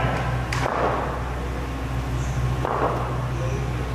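Indistinct, echoing voices of players calling across a large hall, over a steady low hum, with one sharp tap about three-quarters of a second in.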